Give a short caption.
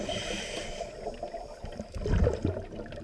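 Scuba breathing heard underwater.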